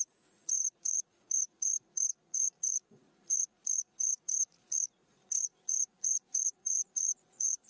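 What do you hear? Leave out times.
A cricket chirping in a steady rhythm.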